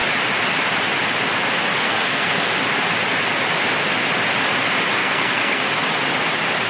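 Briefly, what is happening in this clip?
Heavy typhoon rain pouring down without a break, a dense, steady hiss of water.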